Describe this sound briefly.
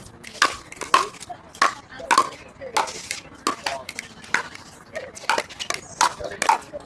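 Pickleball paddles hitting a plastic ball in quick rallies.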